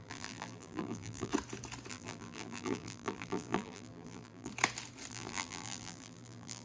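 Foil-faced bubble insulation crinkling and crackling irregularly as it is cut with scissors and pressed and folded down by hand, with one sharper crackle about four and a half seconds in.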